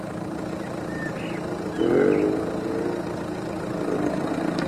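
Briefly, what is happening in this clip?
Motor vehicle engine running steadily: a low hum with a few steady tones, under a general haze of outdoor noise.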